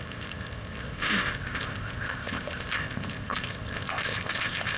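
Hands groping in shallow muddy water among grass roots, with small splashes and squelches and a few sharp clicks. A short falling call sounds about a second in, and faint high chirps follow.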